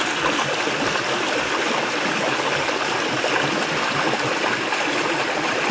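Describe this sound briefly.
Small forest stream running over rocks and a sloping rock slab: a steady babbling and trickling of shallow water.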